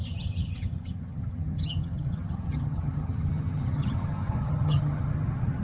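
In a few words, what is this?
bird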